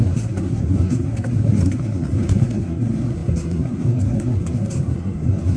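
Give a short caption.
A vehicle engine running steadily with tyres rolling over a rough dirt track, heard from inside the cabin, with many small knocks and rattles throughout.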